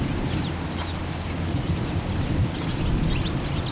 Soundscapes > Nature
countryside-day-breeze and birds 1
ambiance recorded in a farm near a route. Very few vehicles passing by.
ambiance, birds, breeze, countryside, sunny